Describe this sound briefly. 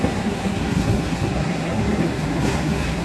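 Cabin noise inside an Airbus A320 taxiing before takeoff: a loud, steady low rumble from the jet engines and the rolling wheels, with light rattling.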